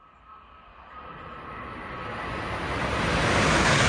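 Shinkansen bullet train approaching a station at high speed without stopping: a rushing noise that grows steadily louder over a few seconds.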